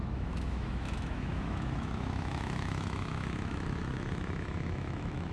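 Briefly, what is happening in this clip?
Steady road traffic noise: vehicle engines and tyres rumbling.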